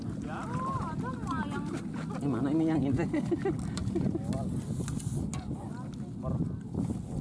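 Indistinct voices of people talking, loudest in the middle, over a steady low background noise.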